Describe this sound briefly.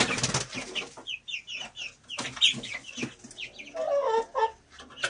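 Chicks peeping in runs of short, high notes.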